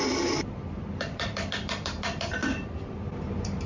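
A short rushing hiss that cuts off suddenly under a second in, then a thin rod stirred in a drinking glass, clinking against the glass about ten times in quick succession.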